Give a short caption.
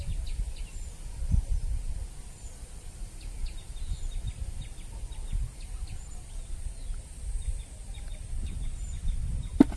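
Outdoor rural ambience.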